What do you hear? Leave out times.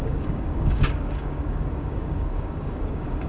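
Engine and road noise inside a moving car's cabin: a steady low rumble with the engine hum drifting slightly in pitch.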